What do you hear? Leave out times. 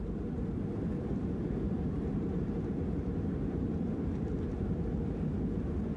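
Steady, loud low rumble of airport noise, with nothing sharp standing out.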